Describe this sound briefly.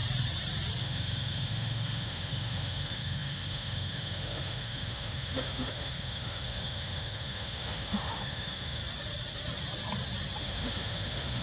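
Insects calling in a steady, high-pitched drone, with a low rumble underneath.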